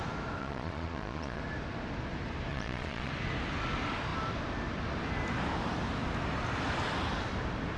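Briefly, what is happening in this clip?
Steady wind rush and tyre rumble from an electric mountain bike ride.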